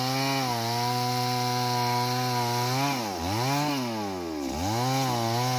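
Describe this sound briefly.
Two-stroke chainsaw cutting wood at high revs, its engine note dipping briefly and picking up again several times.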